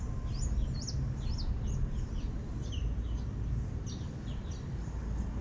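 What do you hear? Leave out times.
Small birds chirping, many short high calls, over a steady low rumble.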